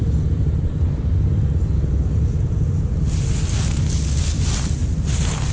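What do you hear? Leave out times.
Wind buffeting the microphone in a steady low rumble.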